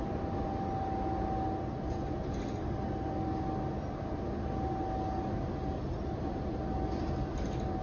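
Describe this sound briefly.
Onboard a 2012 New Flyer D60LFR articulated diesel bus cruising at speed: its Cummins ISL9 engine and Allison B500R automatic transmission run steadily under road and tyre noise.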